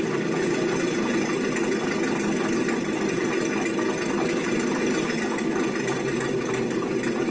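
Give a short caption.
A machine running steadily.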